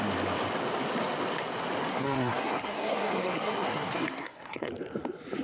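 Rushing water of a river rapid close to the microphone, a steady rush that drops away about four and a half seconds in, with a few short clicks and knocks near the end.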